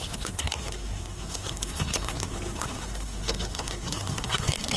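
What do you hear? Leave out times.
Two guinea pigs nibbling and tearing at a lettuce leaf.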